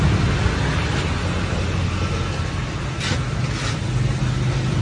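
Steady low engine rumble, with two brief rushes of noise a little past the middle.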